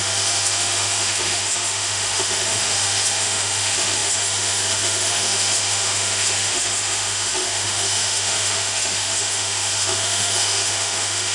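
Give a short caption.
Automatic nail polish filling and capping machine running: a steady mechanical hum and whine from its motors.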